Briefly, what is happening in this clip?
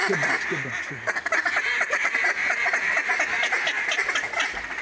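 Several duck calls blown at once: a steady run of loud quacks and fast feeding chatter, used to call in ducks flying over the flooded timber.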